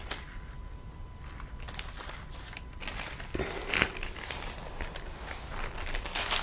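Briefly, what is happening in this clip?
A diamond painting canvas and its backing sheet rustling and crinkling as it is rolled up onto a tube by hand, in several short irregular bursts with a few small clicks.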